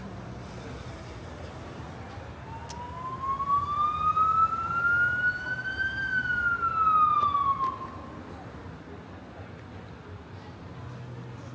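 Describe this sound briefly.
Emergency vehicle siren wailing over street traffic.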